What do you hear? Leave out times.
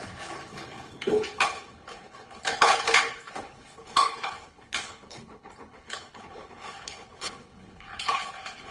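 Dishes and utensils clattering in irregular bursts of sharp knocks, with quieter gaps between.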